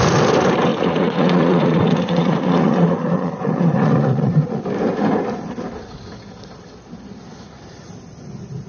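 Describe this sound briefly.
Automatic tunnel car wash heard from inside the car: water spraying onto the windshield and cloth wash strips sweeping over the body.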